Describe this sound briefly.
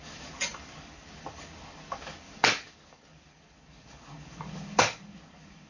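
A cleaver cutting an onion on a plastic cutting board: small ticks and taps of handling, with three sharp knocks of the blade on the board.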